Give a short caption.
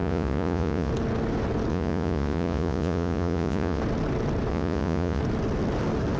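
Wind rushing over the microphone on a moving Suzuki Hayabusa, with the bike's inline-four engine humming at a steady pitch underneath.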